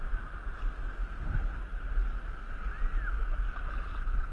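Water lapping and paddle strokes around an inflatable two-person kayak, with wind rumbling on the microphone. A faint short chirp is heard about three seconds in.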